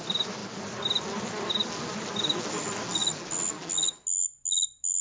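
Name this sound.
cricket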